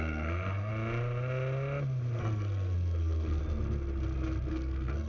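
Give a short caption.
Naturally aspirated Honda all-motor drag car engine heard from inside its stripped cabin while driving slowly.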